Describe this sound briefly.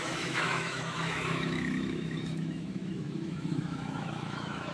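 A motor vehicle passing by.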